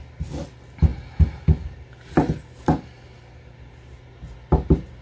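A handful of light knocks and taps on a craft table as a black ink pad is handled and a clear stamp on an acrylic block is inked, with a quick double tap near the end.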